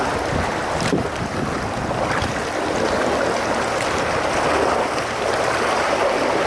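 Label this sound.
water splashing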